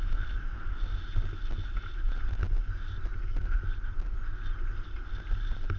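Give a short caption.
Mountain bike descending a rough gravel trail at speed: tyres and frame rattling and knocking over the ground, with heavy wind buffeting on the camera microphone and a steady high whir.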